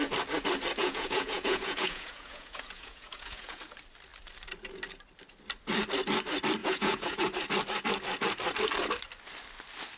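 Hand saw cutting through a dead pine branch in quick back-and-forth strokes: a spell of sawing at the start, a quieter stretch of a few seconds, then a second spell of about three seconds.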